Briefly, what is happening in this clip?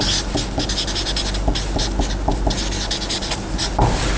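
Felt-tip marker writing on paper: a run of soft scratchy strokes.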